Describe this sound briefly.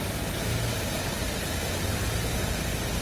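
Outdoor town ambience of road traffic with a low rumble underneath.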